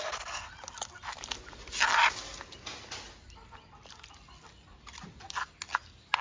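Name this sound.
chicken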